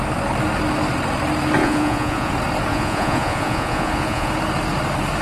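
Heavy diesel engine running steadily, with a faint steady tone over it in the first couple of seconds.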